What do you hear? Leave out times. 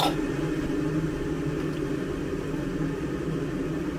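A steady mechanical hum, like a small household appliance running.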